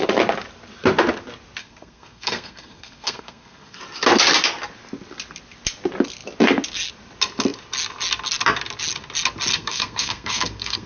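Metal tools and parts clinking a few times, then a hand ratchet clicking in a quick run, about four clicks a second. The bolts of an oil pump are being run in on a Harley-Davidson shovelhead engine case.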